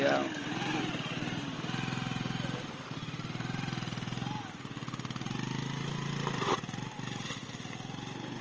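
Small motorcycle engine running at low speed as the bike passes close and rides off over a rough, broken bridge approach, with a short sharp knock about six and a half seconds in.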